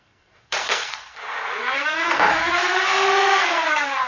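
Nerf Demolisher flywheel motors spinning up with a steadily rising whine, then winding down with a slowly falling pitch. A sharp plastic click about two and a half seconds in is the loudest sound, and another click comes just under a second in, after a moment of silence.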